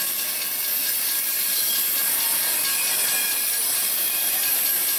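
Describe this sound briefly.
Freight train's covered hopper cars rolling past at close range: steel wheels on rail giving a steady high hiss with faint squealing tones.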